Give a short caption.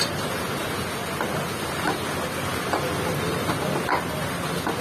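Light metallic clicks and taps, about a dozen scattered irregularly, as parts of a Honda Click 125i scooter's CVT drive pulley are fitted by hand.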